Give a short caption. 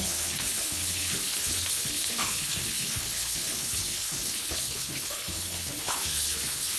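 Meat slices sizzling on the hot steel sear plate of a wood-burning fire pit, a steady frying hiss. A few sharp clicks of metal tongs and spatulas turning the meat.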